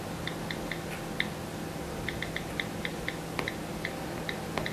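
iPad on-screen keyboard key clicks as a password is typed: about fifteen short, faint ticks at an uneven typing pace.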